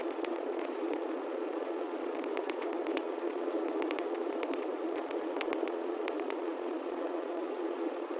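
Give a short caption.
Steady road and tyre noise inside a moving car's cabin, with scattered light clicks through the first two-thirds.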